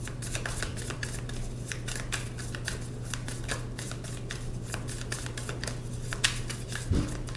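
A tarot deck being shuffled by hand: a long run of quick, soft card clicks and flicks, over a steady low hum.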